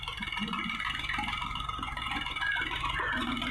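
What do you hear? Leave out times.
Massey Ferguson 135 tractor engine running as it pulls a three-disc plough through the soil.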